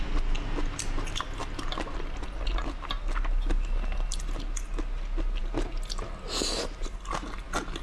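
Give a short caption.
Close-miked chewing and biting of spicy shrimp on skewers, with many irregular crunchy clicks and wet mouth sounds.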